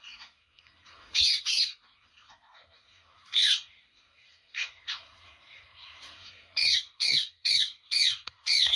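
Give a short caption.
Ringneck parakeets squawking: harsh, rapid calls in short runs of three to six.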